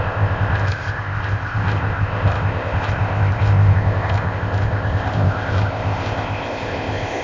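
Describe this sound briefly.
Kominato Railway KiHa 200 diesel railcar passing.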